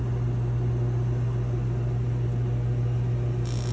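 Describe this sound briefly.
Mr. Heater Big Maxx MHU50 gas unit heater's combustion air blower running with a steady hum.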